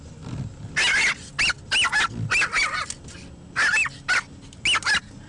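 A Pomeranian barking at the moving windshield wipers: a rapid string of short, high-pitched yaps, about eight in all, over the steady hum of the car.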